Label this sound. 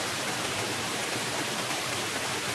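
stream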